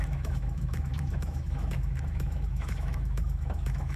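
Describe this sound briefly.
Small motorboat's engine running steadily under way, a low hum heard from inside the closed cabin, with frequent irregular light knocks and rattles.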